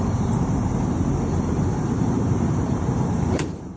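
Golf iron striking the ball off the turf once, a single sharp crack near the end, over a steady background hum.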